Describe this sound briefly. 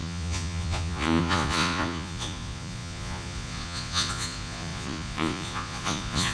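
Metal tools and bolts clinking and knocking as a steel puller tool is fitted and adjusted by hand against a VW Beetle engine's flywheel.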